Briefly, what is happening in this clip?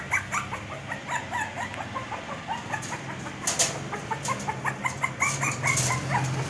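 Shih tzu puppy whining and yelping in short, high-pitched cries, over and over, while scratching and knocking at a screen door, wanting it opened.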